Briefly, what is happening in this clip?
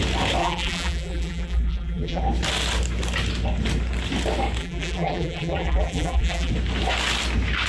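A dog, with scattered short rustling and knocking noises throughout.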